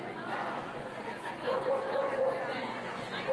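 A dog barking in short bursts, three quick barks about one and a half seconds in and another near the end, over the chatter of people in a large indoor hall.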